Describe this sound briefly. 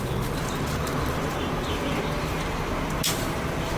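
Hop cones being picked by hand from the bine.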